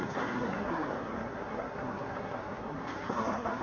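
Steady background noise of a large church with people shuffling and moving about, and a couple of faint clicks about three seconds in.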